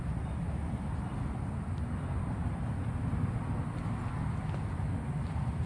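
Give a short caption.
Outdoor summer ambience: insects droning steadily at a high pitch over a low, even rumble, with a few light footsteps.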